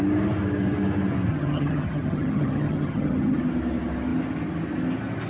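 Tour bus engine and road noise heard from inside the passenger cabin while the bus drives, a steady hum that dips slightly in pitch about one and a half seconds in.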